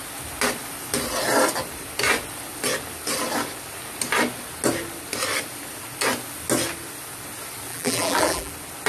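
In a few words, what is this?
stirring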